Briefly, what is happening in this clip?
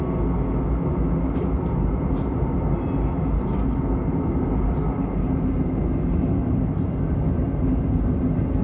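Historic electric tram running on rails: a steady, loud rumble of wheels and running gear with a steady hum, and a few short clicks along the way.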